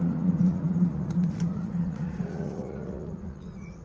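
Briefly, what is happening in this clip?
Cat vocalising while cats feed on fish.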